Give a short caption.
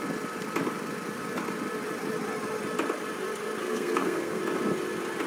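Mobile crane's diesel engine running steadily under a lift, with a steady whine and a few sharp clicks.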